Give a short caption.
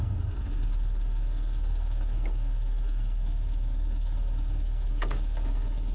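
Small fishing boat's engine running steadily.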